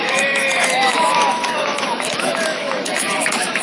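Voices of soccer players and people on the sideline calling out across the field, too far off to make out. In the second half there are a few sharp knocks.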